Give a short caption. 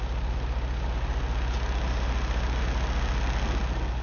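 Semi truck's diesel engine running with a steady low drone.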